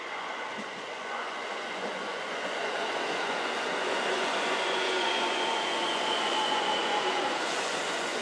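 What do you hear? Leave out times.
JR Central 313 series six-car electric train pulling in and braking alongside the platform. It grows louder as it nears, with a whine that slowly falls in pitch as it slows.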